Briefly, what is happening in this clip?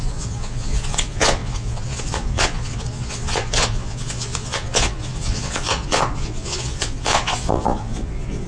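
Oracle cards being shuffled by hand: irregular soft clicks and slaps of cards against each other.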